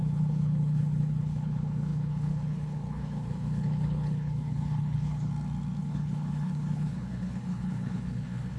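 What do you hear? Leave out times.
McLaren 720S supercar engines, twin-turbo V8s, running as the cars move past.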